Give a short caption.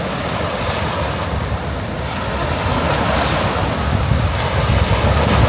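Small sea waves breaking and washing up a shelly beach, with wind buffeting the microphone.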